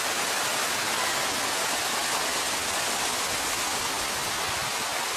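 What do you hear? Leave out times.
Steady rush of water from a waterfall and mountain stream, an even, unbroken noise throughout.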